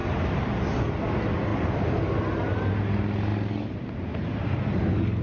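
A vehicle engine idling steadily close by, a low hum that grows stronger about three seconds in.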